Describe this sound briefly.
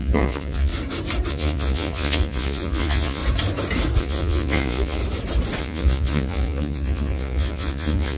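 Quick, repeated scraping and rubbing strokes on a washing machine's rusty steel frame as the rust is scrubbed off by hand.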